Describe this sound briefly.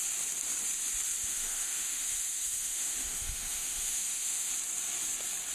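Marinated lamb steaks sizzling on a charcoal grill grate as they are laid over the hot coals with tongs: a steady hiss, with a few dull low thumps.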